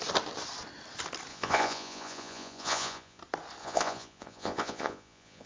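Sheets of paper rustling and rubbing under a hand as they are shifted and pressed flat on a desk, in irregular bursts with small crinkles and taps.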